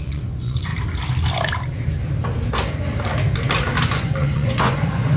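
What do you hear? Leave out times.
A rusty steel chain being lowered into a tub of oil.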